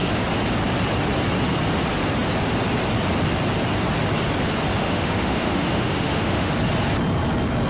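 Steady loud roar of a C-17 Globemaster III's four turbofan engines and airflow, heard inside the cargo hold in flight. For about the last second the hiss drops away and the roar turns duller.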